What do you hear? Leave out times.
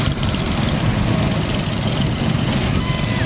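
Small petrol go-kart engines running as karts drive around the track, a steady, dense mechanical noise.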